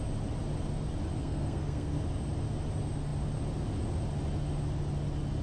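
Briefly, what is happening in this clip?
Cockpit noise of a Quest Kodiak 100's Pratt & Whitney PT6A-34 turboprop and propeller on final approach: a steady drone with a thin high turbine whine.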